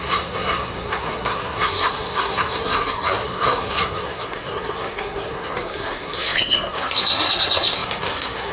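Birds calling in a nesting colony: a run of short, repeated calls through the first half, then a quick high trill of about eight notes near the end, which is the loudest sound.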